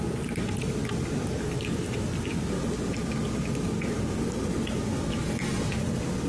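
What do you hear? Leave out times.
Maltese puppy crunching dry kibble, lying down as it eats: irregular, scattered sharp crunches with a few louder ones, over a steady low background hum.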